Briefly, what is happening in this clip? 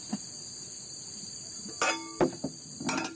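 Steady high-pitched chorus of forest insects.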